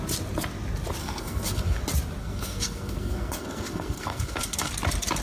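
Footsteps on tiled paving, a string of irregular light taps, over a steady low rumble.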